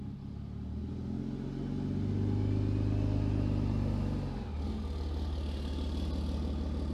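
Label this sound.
truck engine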